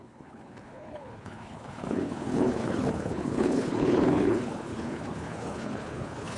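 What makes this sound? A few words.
motorcycle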